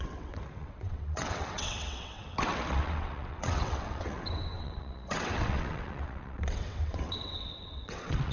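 Badminton rally: rackets strike the shuttlecock in sharp, echoing hits about every second or so, with short squeaks of shoes on the court floor between them.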